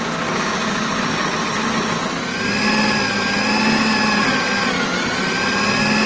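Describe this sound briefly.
Cordless drill spinning a 1 1/8 inch Forstner bit, boring countersink holes for a bronze gudgeon through a plywood guide into varnished walnut.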